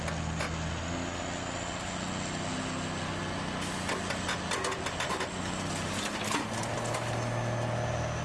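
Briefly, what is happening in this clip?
Heavy tow truck's diesel engine running under load while its boom and winch cables right an overturned semi tractor-trailer. The engine pitch steps up and down several times.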